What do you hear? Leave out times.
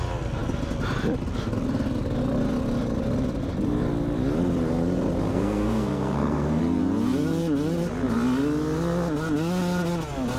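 Motocross bike engine heard from on board while riding a dirt track, its revs rising and falling through the gears.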